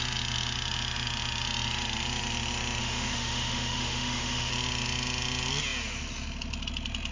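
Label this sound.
chainsaw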